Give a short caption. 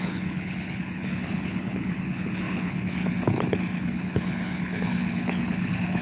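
Distant Massey Ferguson 385 tractor's diesel engine running steadily as it works a front blade across the soil, a low even hum.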